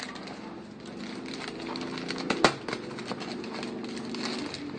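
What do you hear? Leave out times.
Clear plastic wrap crinkling and crackling as it is handled and pulled off a cardboard ration box, with many irregular sharp crackles and a few louder snaps.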